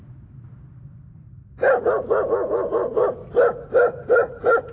Landscheid, Tandel, Luxemburg - Landscheid. Am Klousterfeld, old yard dog
Beim Gang durch die Ortschaft an einem milden, leicht windigem Sommertag. Der Klang des Bellens eines alten Hofhundes.
Walking through the village on a mild windy summer day. The sound of an old yard dog barking.
7 August 2012, ~15:00